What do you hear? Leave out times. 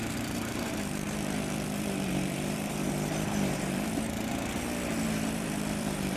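Sachs KM3 110 cc Wankel rotary engine on a Wolf lawnmower running under load while cutting grass, its pitch wavering up and down as the load changes.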